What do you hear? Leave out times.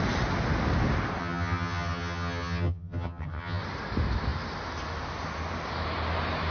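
Outdoor noise on a phone's microphone.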